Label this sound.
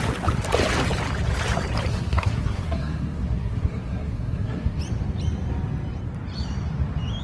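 wind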